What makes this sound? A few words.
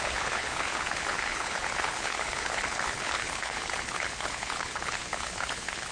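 applause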